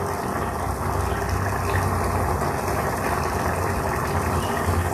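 Thick chicken dal boiling in a pan on a gas stove: steady bubbling and hiss.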